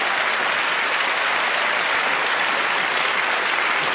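Large theatre audience applauding steadily: the applause that closes a stand-up comedy set.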